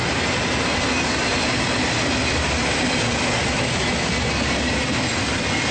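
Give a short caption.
Norfolk Southern intermodal freight train led by an EMD SD60M diesel locomotive with a 16-cylinder 710 engine: the locomotive's heavy low engine rumble as it comes up and passes close by, easing into the steady rumble and rattle of trailer and container cars rolling past on the rails.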